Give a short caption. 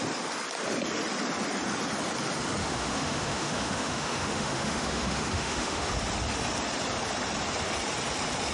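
Muddy storm runoff rushing steadily down a small woodland stream channel, its flow swollen by hurricane rain.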